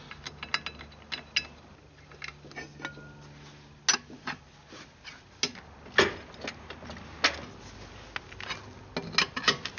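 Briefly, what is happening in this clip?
Hand work on a car's brake and wheel.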